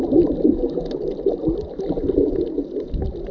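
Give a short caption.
Underwater sound from a camera held below the surface on a shallow reef: muffled, gurgling water movement with faint scattered clicks.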